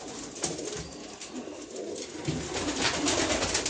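Uzbek double-crested pigeons cooing in a cage: a low, continuous warbling coo from several birds, strongest about two and a half to three and a half seconds in, with a few light clicks.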